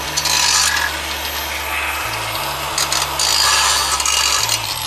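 Grinder with a grinding disc cutting at the head of an exhaust bolt: a steady high motor whine with rough grinding noise that comes and goes as the disc bites. Near the end the whine winds down as the grinder coasts to a stop.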